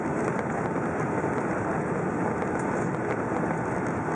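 Steady engine and airflow noise of a Boeing 757 heard inside the passenger cabin as the airliner rolls along the ground after landing, with a few faint ticks.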